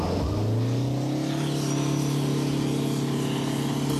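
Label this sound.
truck engine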